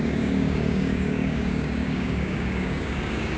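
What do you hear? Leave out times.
Steady street traffic: motorbikes and cars passing on the road alongside.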